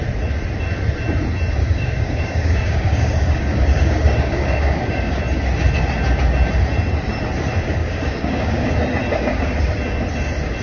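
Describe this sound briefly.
Freight train of trailers on flatcars rolling past with a steady rumble of wheels on rail.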